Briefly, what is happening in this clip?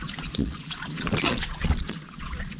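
Water lapping and splashing in small irregular taps against a kayak's hull.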